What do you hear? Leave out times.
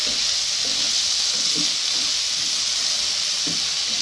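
Diced vegetables in soy sauce sizzling in a non-stick frying pan while a plastic spatula stirs and scrapes them, soft strokes repeating throughout.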